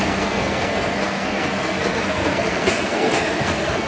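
Paper straw core-winding machine running steadily, a dense continuous mechanical clatter. Two brief sharp high sounds a little past two and a half seconds in.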